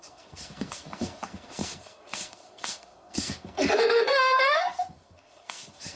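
Short scratchy strokes of a grooming brush through a Pomeranian's long fur. About three and a half seconds in there is a loud squeal lasting a little over a second.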